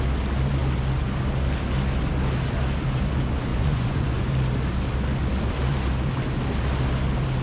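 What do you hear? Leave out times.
Bass boat's outboard motor running at a steady cruising speed, a constant low hum, with wind and water rushing past the moving boat.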